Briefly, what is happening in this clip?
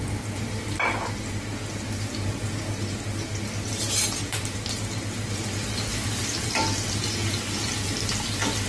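Sliced onions sizzling steadily in hot oil in a frying pan, with a few sharp knocks of a utensil against the pan as they are stirred.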